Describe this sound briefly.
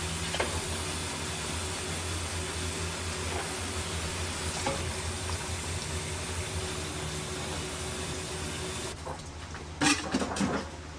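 Kitchen work with liquid and dishes.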